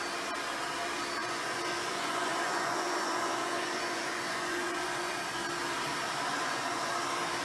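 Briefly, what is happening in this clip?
Hoover Elite 350 upright vacuum cleaner, fitted with a higher-performance 7-amp motor, running steadily as it is worked back and forth over carpet. Its motor gives a continuous whine, the level swelling and easing slightly.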